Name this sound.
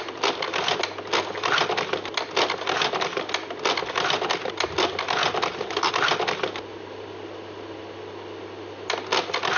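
clicking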